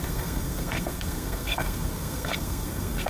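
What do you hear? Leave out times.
Small screwdriver working a tight screw out of a soldering station's case: irregular light clicks and scrapes of the bit in the screw head.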